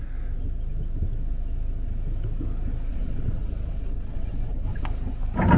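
Sailboat's inboard engine running steadily at low revs, a low hum heard from the bow, while the boat gets under way after weighing anchor. A louder rush of noise comes in near the end.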